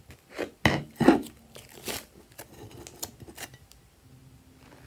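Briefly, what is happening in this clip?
Glossy slime mixed with clay and powder being squished and kneaded by hand: irregular sticky pops and crackles.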